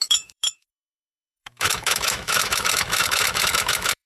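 A few scattered sharp clicks, then from about two seconds in a rapid, even run of sharp clicks, about ten a second, that cuts off abruptly.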